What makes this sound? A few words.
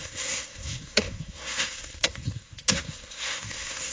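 axe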